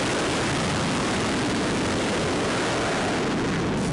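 F/A-18 jet engines running, a loud steady roar that settles lower in pitch toward the end as the highest hiss fades about three and a half seconds in.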